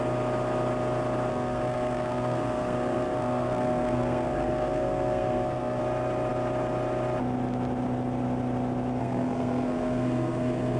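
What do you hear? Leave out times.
Motorboat engine running steadily while under way, heard from on board with a steady hiss of water.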